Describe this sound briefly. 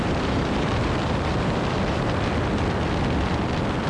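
Piper Pawnee tow plane's piston engine and propeller running steadily in flight, with the rush of wind over the airframe.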